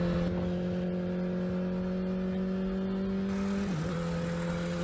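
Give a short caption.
Commuter motorcycle engine running steadily as the bike rides along, its pitch climbing slowly.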